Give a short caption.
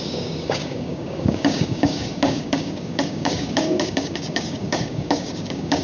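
Writing.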